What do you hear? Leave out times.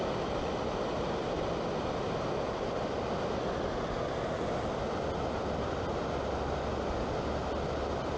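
Steady rushing roar of water pouring through the spillway under the bridge, even and unbroken.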